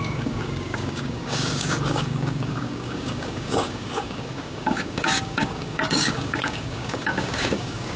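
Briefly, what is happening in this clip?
People eating stir-fried rice noodles quickly: chewing, with many sharp clicks and clinks of utensils against plates scattered throughout.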